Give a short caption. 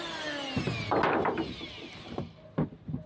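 Electric hand planer's motor and cutter head whining.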